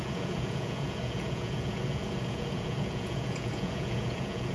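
Steady low mechanical hum over even room noise, unchanging throughout.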